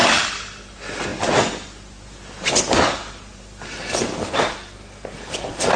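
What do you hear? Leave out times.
A karateka's cotton gi swishing and snapping with each technique of a kata: five short swishes.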